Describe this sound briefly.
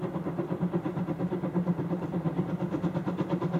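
Class 99.77 narrow-gauge steam locomotive working.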